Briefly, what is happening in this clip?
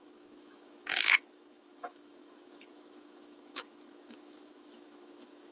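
Close-up eating sounds.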